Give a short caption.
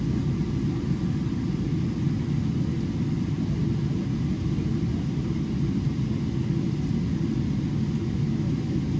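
Steady cabin noise inside a Boeing 777-300ER airliner in flight on descent: a dense low rumble of the GE90 engines and rushing air.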